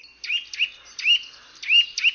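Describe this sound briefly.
Eurasian nuthatch calling.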